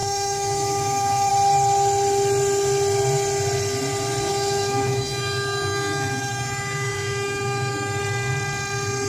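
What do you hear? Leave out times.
CNC router spindle running at high speed with a steady high-pitched whine while its bit engraves a wood board. Fainter rising and falling whirs come from the axis motors as the gantry moves.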